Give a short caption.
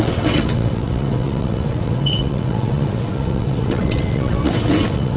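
Lottery ticket checker beeping as winning tickets are scanned.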